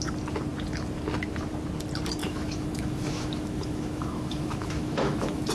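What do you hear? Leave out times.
Chewing and biting crispy breaded fried pork (pork pinaputok), with many short crunchy clicks throughout. A faint steady hum runs underneath.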